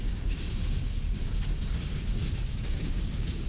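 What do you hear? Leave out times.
Loaded BNSF coal train's hopper cars rolling past: a steady low rumble of steel wheels on rail, with irregular clicks and clacks from the wheels and couplers.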